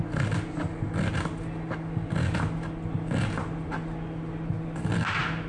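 Kitchen knife chopping an onion on a cutting board: irregular sharp strikes, often in quick pairs about once a second, the loudest about four and a half seconds in.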